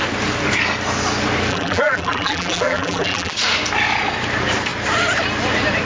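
Steady low mechanical hum under scattered distant voices, with a short pitched yelp about one and a half seconds in. Close handling and rustling as gear is packed into a duffel bag.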